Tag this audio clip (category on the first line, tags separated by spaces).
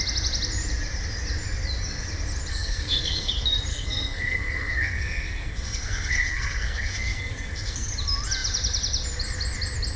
Soundscapes > Nature
field-recording soundscape phenological-recording nature alice-holt-forest meadow natural-soundscape raspberry-pi